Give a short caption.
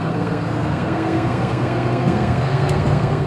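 Nissan Diesel KK-RM250GAN bus's diesel engine running at low revs.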